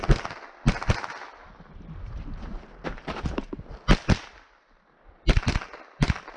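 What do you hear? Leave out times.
Ruger 10/22 semi-automatic .22 LR rifle firing about a dozen shots in irregular single shots and quick pairs and strings, each crack trailing off in a short ring.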